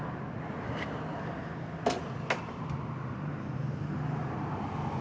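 Two sharp clicks about half a second apart, with a few fainter ticks around them, from the push mower's handlebar hardware as the wing nuts are undone and the bolts pulled out. A steady low hum runs underneath.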